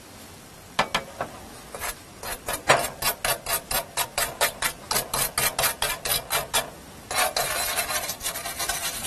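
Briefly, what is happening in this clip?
A small bristle brush scrubbing dust off a PS4 motherboard, faint.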